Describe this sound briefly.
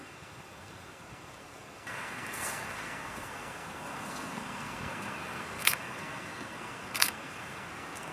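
Outdoor ambience broken by abrupt edits.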